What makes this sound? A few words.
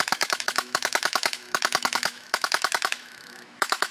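BB gun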